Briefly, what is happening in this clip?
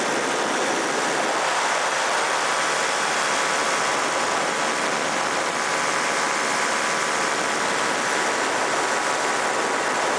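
Paramotor's two-stroke engine and propeller running steadily in flight, a constant loud drone whose pitch shifts slightly now and then.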